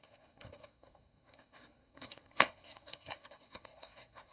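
Cardboard ammunition box being opened by hand: scattered scrapes, crinkles and small clicks, with one sharp snap about two and a half seconds in as the end flap comes free.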